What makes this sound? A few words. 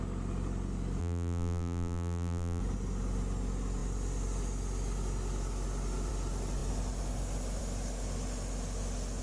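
diesel engine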